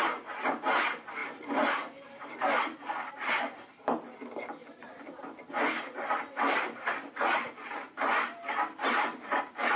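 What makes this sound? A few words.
hand plane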